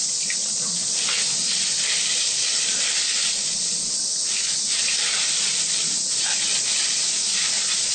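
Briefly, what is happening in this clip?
Disposable plastic gloves crinkling and rustling in irregular crackles as hands squeeze and wring red shiso leaves soaked in plum vinegar over a stainless steel bowl.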